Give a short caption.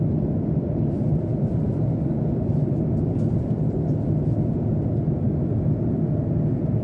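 Steady airliner cabin noise in cruise flight: a constant low rumble of jet engines and airflow.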